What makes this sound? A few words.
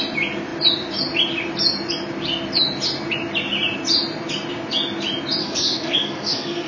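white-eye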